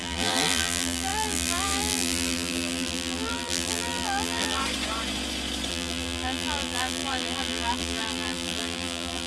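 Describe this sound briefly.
Gas chainsaw running steadily as it cuts through a palm tree's trunk during felling.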